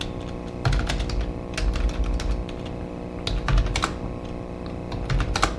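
Computer keyboard typing: scattered key clicks in a few short runs as shell commands are entered, over a steady background hum.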